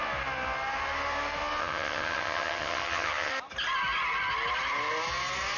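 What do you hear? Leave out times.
A car's tyres squealing in a long skid over its running engine, the pitch wavering slowly up and down.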